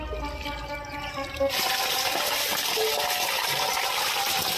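Shallow muddy pond water splashing and sloshing while fish are handled in a net, starting suddenly under two seconds in, with scattered small clicks and knocks.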